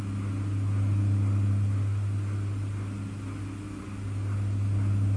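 Steady low electrical hum with a few overtones, dipping briefly in level about three and a half seconds in.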